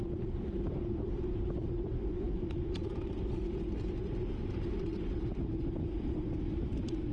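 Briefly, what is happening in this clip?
Steady, loud wind rush and rumble on the microphone of a camera carried on a moving bicycle.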